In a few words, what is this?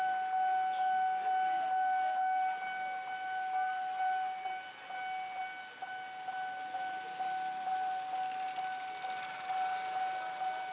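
crossing bell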